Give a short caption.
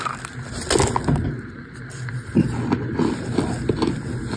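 Chunks of compacted cornstarch crunching and crumbling as a fingertip presses into them.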